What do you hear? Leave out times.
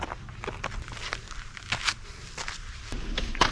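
Footsteps crunching irregularly on loose rock during a steep climb.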